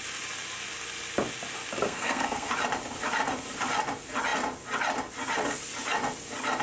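Red onions, garlic and cubed vegan chicken sizzling in coconut oil in a skillet. About a second in there is a knock, and then the food is worked around the pan in regular strokes, about two a second, each stroke bringing a surge of sizzle.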